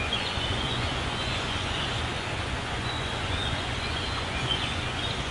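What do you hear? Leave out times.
Many faint, short calls from a large, distant flock of waterbirds, scattered continuously over a low steady rumble.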